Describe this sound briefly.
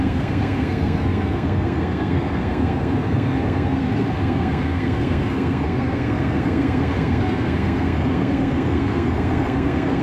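PKP Intercity passenger coaches rolling past a platform in an enclosed underground station: a steady rumble of wheels on rail that holds evenly throughout.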